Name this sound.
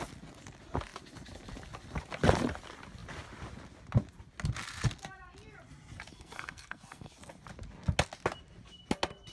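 airsoft gun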